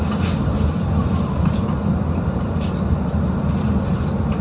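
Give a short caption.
Streetcar heard from inside its cabin: a steady low rumble with scattered sharp clicks and knocks.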